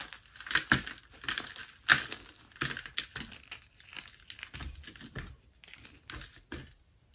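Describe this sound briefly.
Block of pressed gym chalk squeezed and crumbled by hand: dry crunching and crackling in irregular bursts with short pauses, as the block breaks apart and the powder is rubbed between the fingers.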